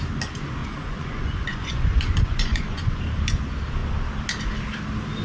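Scattered light clinks and taps of utensils and dishes on a table during a meal, irregular and short.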